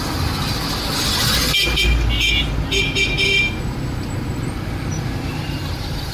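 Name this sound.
car horn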